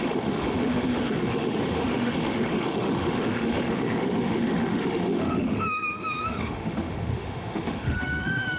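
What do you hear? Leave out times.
Intercity train hauled by two DB class 218 diesel locomotives passing close by, a loud steady rumble of diesel engines and wheels rolling on the rails.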